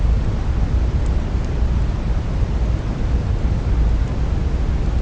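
Wood fire burning: a steady rushing roar with a low rumble, and a few faint crackles.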